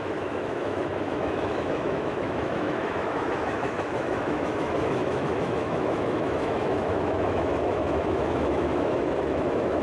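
Freight train of autorack cars rolling past over a concrete overpass: a steady rolling rattle of steel wheels on rail that grows slowly louder.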